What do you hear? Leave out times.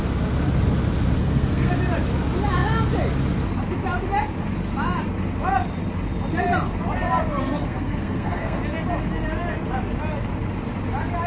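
Heavy diesel engine of the lifting crane running steadily under load during a hoist.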